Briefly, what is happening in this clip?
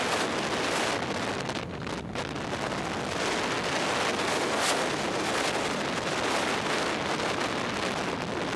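Paraglider in a steep spiral dive: the fast airflow rushes loudly and steadily over the microphone.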